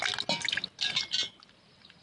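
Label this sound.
pouring water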